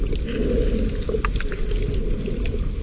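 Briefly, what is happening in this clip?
Underwater ambience picked up by a camera held below the surface.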